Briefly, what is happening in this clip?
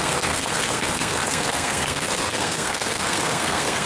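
Heavy rain falling steadily, a dense even hiss full of individual drops pattering on surfaces.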